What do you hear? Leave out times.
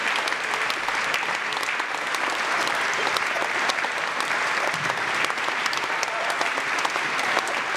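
Concert hall audience applauding steadily, a dense, unbroken clapping.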